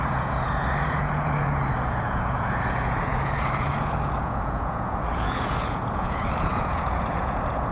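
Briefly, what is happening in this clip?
Steady outdoor hiss.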